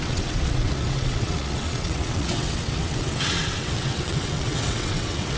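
Hot dogs and sausages sizzling on a gas grill: a steady hiss with a low rumble underneath.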